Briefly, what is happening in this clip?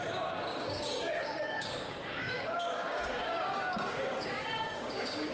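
Live basketball game in a large gym: a ball dribbling on the hardwood under steady crowd chatter and shouting, all echoing in the hall.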